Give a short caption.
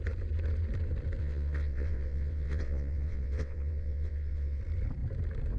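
Wind buffeting the microphone of a camera on a moving mountain bike, heard as a loud low rumble. Frequent sharp clicks and rattles run through it from the bike and its tyres on rough ground.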